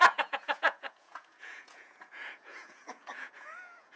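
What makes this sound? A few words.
firework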